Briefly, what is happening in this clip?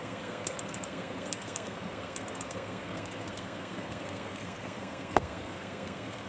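Scissors snipping hair.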